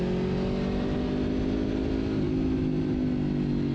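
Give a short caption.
Aprilia RSV4 Factory's 1,100 cc V4 engine heard from the rider's seat. Its revs rise and fall.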